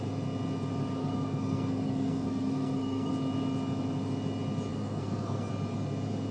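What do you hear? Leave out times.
Cabin noise of a CRJ-700 regional jet climbing after takeoff: a steady drone of its rear-mounted General Electric CF34 turbofans and rushing air, with a few held tones in it.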